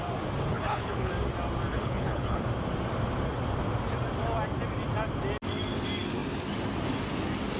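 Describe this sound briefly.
Steady low drone of running diesel engines from fire apparatus, with a rumbling noise bed; the drone changes abruptly several times.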